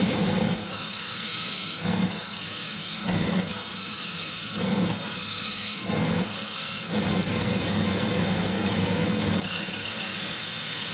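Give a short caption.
Motor-driven lapidary polishing wheel running with a steady high whine while a turquoise stone is pressed against it, giving a loud grinding rub.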